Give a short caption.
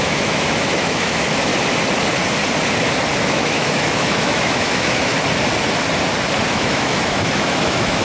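Mountain river in spate, swollen with snowmelt, rushing white over rocks in a steady wash of water noise.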